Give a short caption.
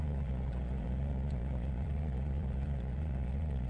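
John Deere Gator 855D utility vehicle's three-cylinder diesel engine running while it drives a dirt track.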